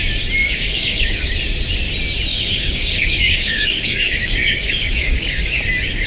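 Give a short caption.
A chorus of many small songbirds singing at once: overlapping chirps, whistles and rapid trills. Underneath runs a steady low background noise.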